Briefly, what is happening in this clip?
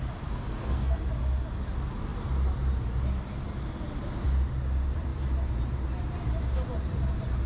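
City traffic on a busy road, running steadily with a deep rumble, mixed with passers-by talking.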